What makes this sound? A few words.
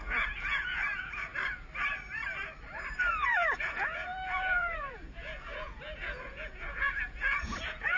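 dog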